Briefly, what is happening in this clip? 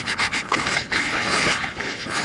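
Handling noise: cloth and fingers rubbing and brushing over the camera's microphone.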